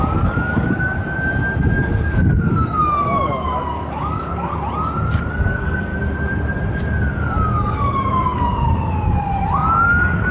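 An emergency vehicle's siren wailing, its pitch rising, holding and then sliding slowly down about every five seconds.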